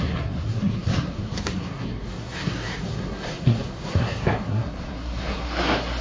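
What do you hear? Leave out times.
Dover hydraulic elevator's doors sliding and knocking shut: a series of knocks and clatters.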